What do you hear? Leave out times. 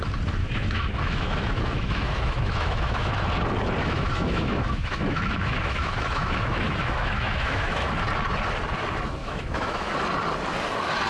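Skis sliding and scraping over tracked-up snow, with wind rumble on the microphone.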